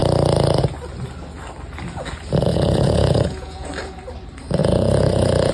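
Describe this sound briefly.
Adult French bulldog breathing noisily through its short muzzle.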